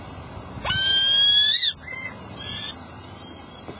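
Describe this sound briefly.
A hawk on its perch calling over and over.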